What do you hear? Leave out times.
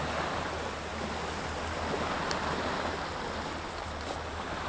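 Waves washing on a shore, a steady noisy surf that swells and eases slowly, with a low wind rumble on the microphone underneath.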